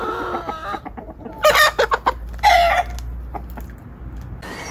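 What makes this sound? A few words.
farm animals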